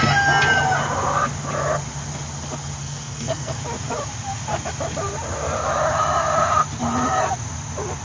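Chickens clucking and calling close up. A drawn-out call lasts about a second and a half at the start, scattered short clucks follow, and there is another stretch of calling about five and a half to seven and a half seconds in.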